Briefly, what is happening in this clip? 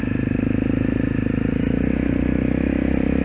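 Honda dirt bike's single-cylinder four-stroke engine running steadily while riding, heard from the rider's helmet.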